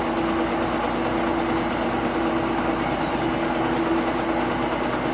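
Mitsubishi Fuso QKG-MP38FK city bus running, heard from inside the bus: an even engine hum with two steady tones that hold one pitch throughout.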